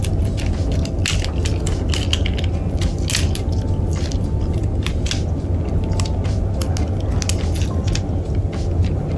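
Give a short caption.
Acrylic bubblegum beads on elastic cord being handled, giving faint scattered clicks and taps as the beads knock together. A steady low hum runs underneath.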